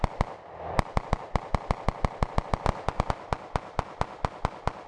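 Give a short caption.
Rapid gunfire, many shots in quick succession.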